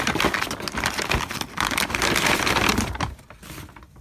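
Packaging crinkling and rustling as items are lifted and moved about in a cardboard box lined with bubble wrap, busy for about three seconds, then dying down to faint handling sounds.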